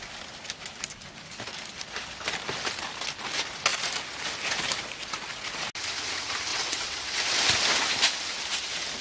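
Tree branches and leaves rustling, with many small crackles and snaps of twigs and dry leaves as a person climbs through them, and a louder, denser rustle of dry leaves about seven seconds in.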